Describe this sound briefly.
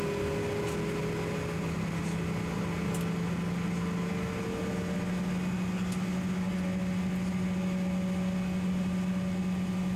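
Embraer E170's turbofan engines running at low power, heard as a steady drone inside the cabin.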